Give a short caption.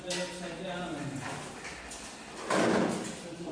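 Stripped Austin-Healey 3000 steel body shell being rolled over on a rotisserie.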